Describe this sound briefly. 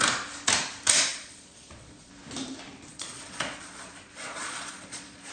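Stiff cardboard rustling and scraping against a woven fiber rush seat as pieces are handled and tucked tightly into the seat's cavities.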